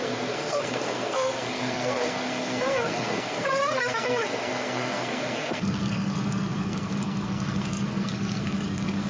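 Several short, wavering high-pitched calls over a low background hum, the longest run of them about three and a half seconds in. After a sudden change about five and a half seconds in, water runs steadily from a tap into a sink.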